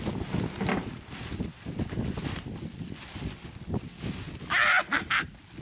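Black plastic garbage bag rustling and crinkling as gloved hands untie and open it. About four and a half seconds in comes a short, loud sound in three quick pulses.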